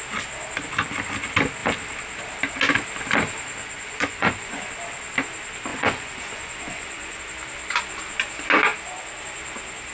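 Several separate sharp plastic clicks and light taps as a RAM module is pushed into a motherboard memory slot and handled, the loudest near the end.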